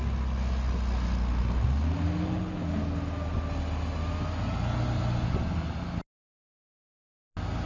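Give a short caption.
Heavy diesel engines of a tractor and a Scania truck working hard under load as the tractor tows the bogged truck out of deep mud.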